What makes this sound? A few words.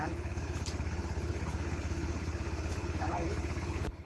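scooter engine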